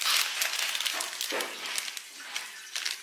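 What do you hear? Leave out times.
Large clear plastic freezer bag crinkling and rustling in short, irregular bursts as it is cut open along its side with scissors and lifted.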